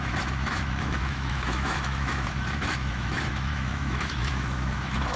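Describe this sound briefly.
Compact tractor engine running steadily under load, its low hum shifting in pitch now and then. A front-mounted hydraulic brush cutter crackles and snaps as it chews through brush.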